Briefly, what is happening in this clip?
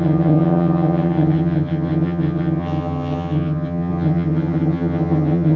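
RC model airplane's motor and propeller heard from the plane's onboard camera, a steady droning hum with rushes of wind noise.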